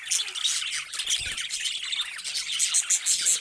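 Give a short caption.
A flock of budgerigars chattering and warbling nonstop in fast, high-pitched chirps.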